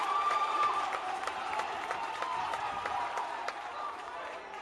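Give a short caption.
A heavy thud of a wrestler being thrown onto the gym mat.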